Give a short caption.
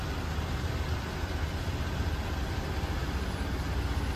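Steady low engine rumble and road noise of a bus cruising on a highway, heard from inside the bus. A faint whine creeps slowly up in pitch in the later part.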